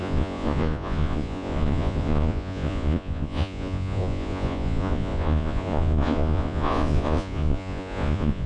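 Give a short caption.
Wind buffeting an action camera's microphone while a mountain bike rides a rough dirt singletrack.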